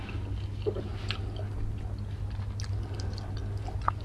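A person chewing food quietly close to the microphone, with a few faint mouth clicks, over a low steady hum.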